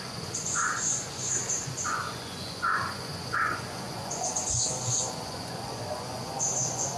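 Outdoor insect chorus: a steady high buzz with clusters of shrill chirps every second or two, and four short lower calls in the first half.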